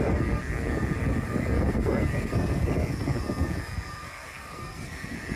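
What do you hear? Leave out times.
Storm wind gusting across the microphone, rumbling in uneven surges.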